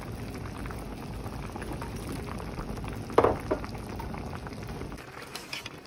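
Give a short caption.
Chicken pieces simmering in a thick sauce in a pot: faint bubbling with scattered small pops and crackles.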